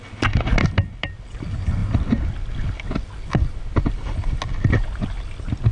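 Creek water sloshing and splashing around wading legs, with a run of irregular sharp knocks, about ten, muffled as heard through a waterproof camera housing.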